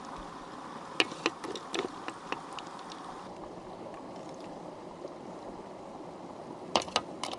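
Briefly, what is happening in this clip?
Steady rush of a flowing stream, with short clusters of sharp clicks and knocks a few times.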